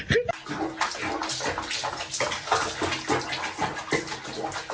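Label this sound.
bathwater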